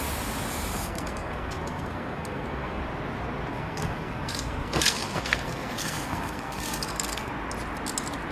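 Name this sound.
spray can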